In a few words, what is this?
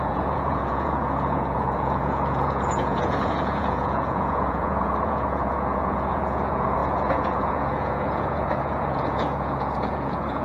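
tractor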